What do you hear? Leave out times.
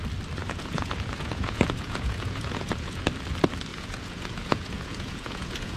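Rain falling on an umbrella.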